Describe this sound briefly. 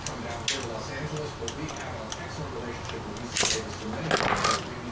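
Sharp metallic clicks and clinks of needle-nose pliers working the wire parts off a wooden spring mouse trap. They come scattered.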